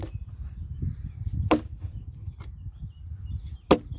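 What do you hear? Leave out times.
Hultafors Agdor 1500 g axe, its bit ground thin to 15 degrees, chopping into a log.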